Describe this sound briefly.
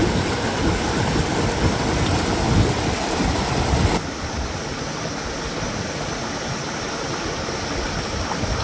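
Shallow stream running steadily over rocks.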